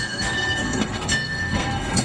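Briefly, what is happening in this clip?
Steam locomotive moving slowly, heard from inside its cab.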